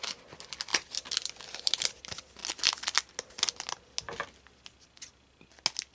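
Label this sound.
booster pack wrapper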